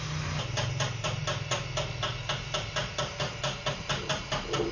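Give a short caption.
Gas brazing torch burning with a steady rumble and hiss while a refrigerator evaporator tube joint is brazed.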